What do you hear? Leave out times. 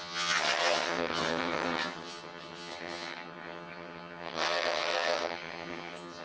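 A plastic tub of dog treats being shaken, rattling in two bursts.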